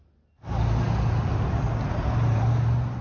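Street traffic noise: vehicles running on a city road, a steady low rumble with road hiss. It starts about half a second in and is cut off just before the end.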